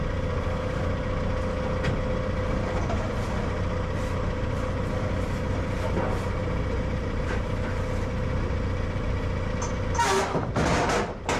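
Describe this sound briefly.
Diesel engine of a telehandler running steadily close by, with a held engine tone under a low rumble.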